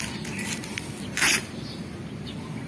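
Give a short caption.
Short scratchy rustling noises close to the microphone.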